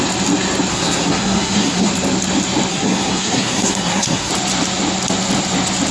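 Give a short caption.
Dry roselle (Hibiscus sabdariffa) seed pods crackling and rustling as fingers pick them apart and rub out the seeds.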